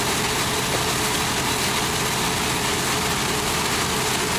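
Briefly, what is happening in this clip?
Rostselmash DON-1500B combine harvester running at close range while cutting wheat: a loud, steady mechanical din with a low hum.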